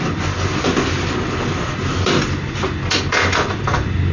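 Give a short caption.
Handling noise from a cardboard laptop box on a glass-topped desk: a few sharp clicks and taps with soft scrapes as it is worked at and moved.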